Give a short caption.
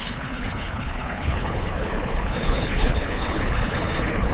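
Steady city traffic noise in the open air, an even rumble and hiss.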